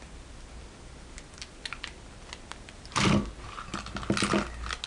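Tableware being handled on a tabletop: faint scattered clicks, then one louder knock a little after three seconds in, followed by a quick run of taps and clicks.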